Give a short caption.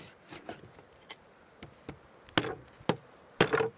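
Large kitchen knife cutting bone-in raw veal on a wooden cutting board: irregular sharp knocks and taps of the blade striking the board.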